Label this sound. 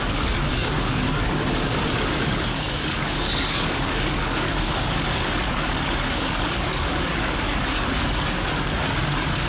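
outdoor ambience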